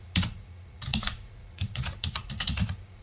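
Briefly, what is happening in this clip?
Computer keyboard being typed on.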